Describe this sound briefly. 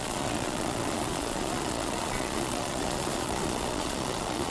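Steady rush of a fast, high-gradient mountain stream tumbling over boulders.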